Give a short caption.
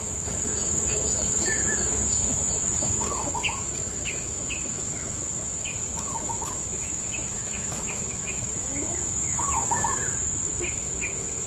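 Steady high-pitched insect drone.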